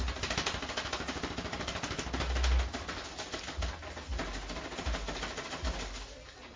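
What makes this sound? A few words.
plastic bag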